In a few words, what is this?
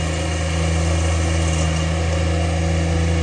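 lawn mower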